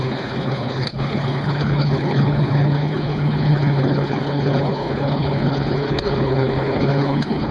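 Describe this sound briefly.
Small bulldozer's engine running under load while pushing dirt.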